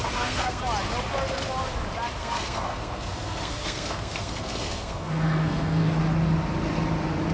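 A burning RV trailer crackling under a firefighter's hose spray, with wind on the microphone and faint distant voices. About four and a half seconds in, a steady low engine drone comes in and stays.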